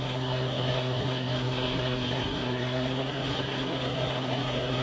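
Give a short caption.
Engine of a tracked wheel trencher running steadily under load.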